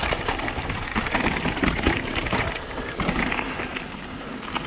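Mountain bike tyres crunching and rattling over loose slate and gravel on a fast downhill, with many small clicks and knocks from stones and the bike; the noise eases a little in the second half as the bike slows.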